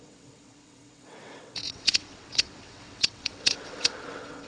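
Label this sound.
clicks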